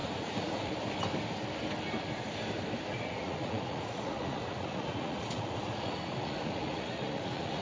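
Hitachi escalator running under a rider: a steady mechanical rumble from the moving steps, with one short sharp click about one and a half seconds in.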